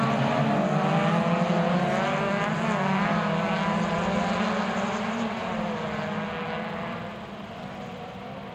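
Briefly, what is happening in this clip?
Several autocross race cars running hard on a dirt track, their engines revving up and falling back in pitch over and over as they race.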